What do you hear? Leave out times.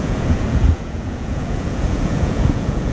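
Sea waves breaking and washing up a sand-and-pebble beach, with wind buffeting the microphone in uneven gusts.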